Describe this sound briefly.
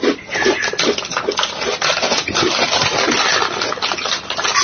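Plastic snack packets crinkling as hands dig in for chips, with crisp potato crackers crunching as they are bitten; a rapid, irregular crackle throughout.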